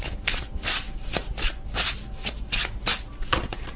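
A deck of tarot cards being shuffled by hand: a rhythmic run of quick swishing strokes, about four or five a second.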